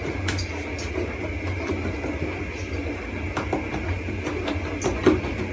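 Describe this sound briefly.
Hands pressing and patting pişi dough flat on a wooden board.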